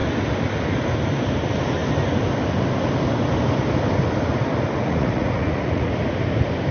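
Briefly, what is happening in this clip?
Steady rush of ocean surf breaking on the beach, mixed with wind and low wind rumble on the microphone.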